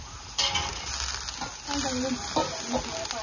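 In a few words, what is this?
sizzling meat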